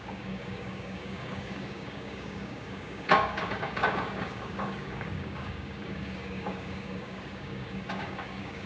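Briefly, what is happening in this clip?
Kobelco hydraulic excavator's diesel engine running steadily while it digs.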